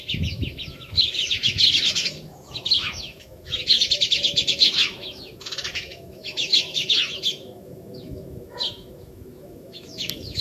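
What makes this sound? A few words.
sparrow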